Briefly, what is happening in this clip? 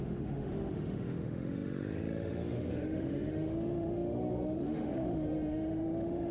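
Small four-stroke pit bike engine at racing throttle, heard from on board: its pitch climbs and drops again and again as the rider accelerates and shifts, backs off and gets back on the gas.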